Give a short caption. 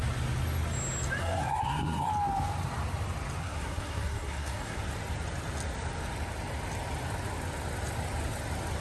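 Steady low rumble of idling vehicle engines in stopped traffic.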